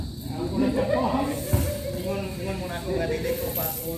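Men's voices talking and calling out, the words indistinct, with one dull thump about one and a half seconds in.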